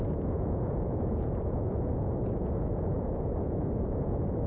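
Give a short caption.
Steady, loud rumble of a small motorboat under way, with heavy wind noise on the microphone.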